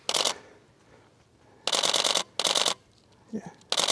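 Canon DSLR shutter firing in rapid continuous bursts: a short burst about a third of a second in, then two longer bursts about two seconds in, each a quick run of mechanical clicks.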